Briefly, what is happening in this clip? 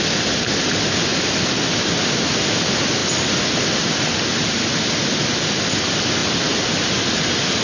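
Steady outdoor hiss of wind rustling through trees and dry leaves.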